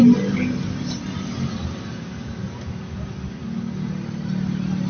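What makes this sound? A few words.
motor hum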